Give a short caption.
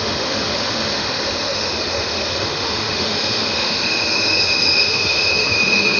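A Stadler FLIRT ED160 electric multiple unit running along the station platform. Its wheels and running gear rumble.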